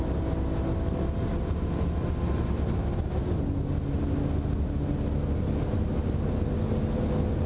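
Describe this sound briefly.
Porsche 911 Turbo with a GT2 RS kit and Supersprint exhaust, its twin-turbo flat-six pulling hard on track.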